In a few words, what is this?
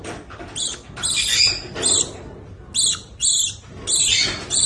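lovebird chick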